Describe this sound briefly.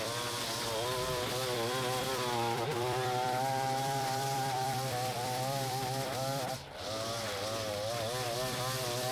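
Gas-engine string trimmer running while cutting thick overgrown grass, its engine speed wavering up and down as the line bites into the growth.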